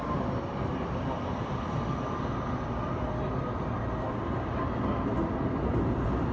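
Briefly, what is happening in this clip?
Inside an Odakyu 2000 series electric commuter train accelerating.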